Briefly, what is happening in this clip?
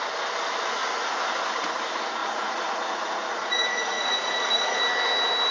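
Steady air rush of a semi truck's cab air conditioning blowing cold air, heard from inside the sleeper cab.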